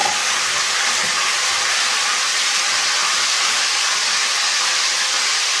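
Cow's milk frying in hot mustard oil in a small kadai, a steady sizzling hiss as the milk's water boils off in the oil.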